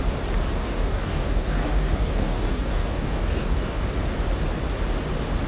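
Steady rush of river white water tumbling over rocks below a dam: a loud, even noise that doesn't break.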